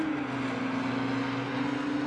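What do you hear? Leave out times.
Small hovercraft's engine and propeller running steadily as it crosses open water.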